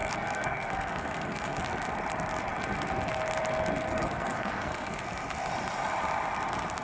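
Steady mechanical whine of airport machinery over a noisy hum, with a few held tones and a lower tone that comes in for a couple of seconds midway. It fades out quickly at the very end.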